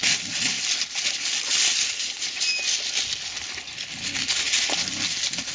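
Dogs snuffling and panting close to the microphone, with crackling and rustling of dry grass and leaves under paws and feet.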